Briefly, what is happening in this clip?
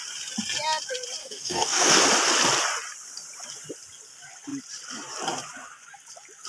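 Water splashing as a fishing net is hauled up out of the water beside a boat.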